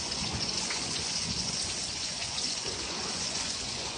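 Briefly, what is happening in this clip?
Heavy rain pouring steadily onto a concrete patio and lawn, with water streaming off a roof edge.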